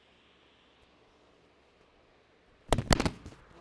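Phone knocked over or dropped while recording: a brief cluster of loud clattering knocks close to the microphone about three seconds in, after near-quiet room tone.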